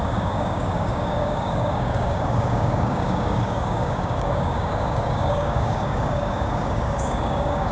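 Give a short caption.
Steady woodland background noise with a faint, continuous high insect drone running through it.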